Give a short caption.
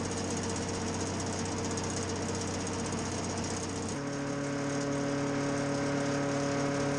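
Wood chipper's engine running steadily.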